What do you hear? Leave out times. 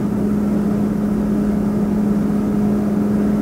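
A steady low hum over a faint hiss, unchanging throughout, with no distinct knocks or clicks.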